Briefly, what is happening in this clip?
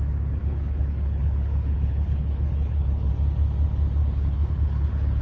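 Steady low rumble of idling trucks and traffic.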